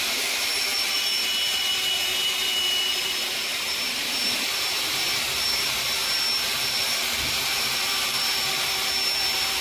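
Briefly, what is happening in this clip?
A steady high-pitched hiss with a thin steady whistle above it.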